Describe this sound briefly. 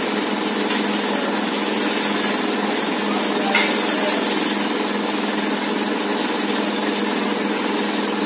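A steady mechanical hum with a hiss over it, holding level throughout, with faint voices in the background now and then.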